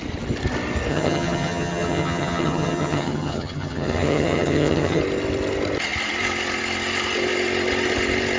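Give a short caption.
Minsk motorcycle's single-cylinder two-stroke engine running under way, its pitch stepping up and down several times with short dips in between.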